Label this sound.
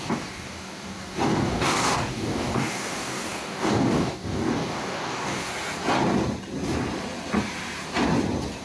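carpet cleaner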